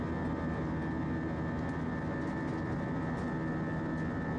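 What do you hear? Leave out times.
Airbus A320 jet engines running in flight, heard from inside the passenger cabin: a steady roar with a layered hum, one low tone of which throbs slowly.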